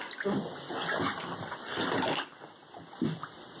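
Bath water splashing and sloshing in a tub as an otter swims and grabs at a hand, in a run of short splashes that go quieter about three seconds in.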